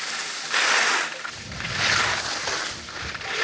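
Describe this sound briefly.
Rossignol skis scraping and hissing over packed snow as the skier turns.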